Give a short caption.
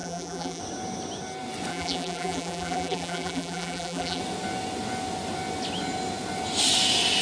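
Nankai 2000 series electric train standing at a station platform, its equipment giving a steady hum with a pulsing whine over a low rumble.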